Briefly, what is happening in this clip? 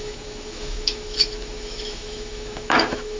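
A few separate sharp knocks and clicks as aluminium guide bars are set down on the table around a sponge cake.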